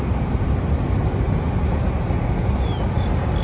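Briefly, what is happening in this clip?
Steady city road traffic: a continuous low rumble of cars and other vehicles driving past.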